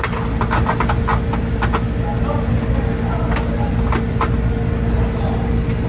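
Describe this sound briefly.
Machinery running with a steady hum made of several constant tones and a strong low rumble, with scattered light clicks and knocks over it.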